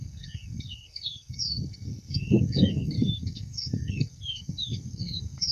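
Caboclinho (copper seedeater) singing: a quick, continuous run of short whistled notes sweeping up and down, over a steady high insect trill.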